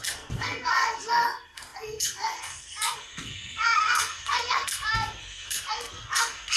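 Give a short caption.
A toddler's high-pitched babbling vocal sounds, with no clear words, broken by many short sharp knocks and slaps from balloons being batted and hitting the floor.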